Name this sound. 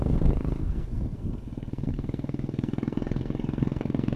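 motorcycle engine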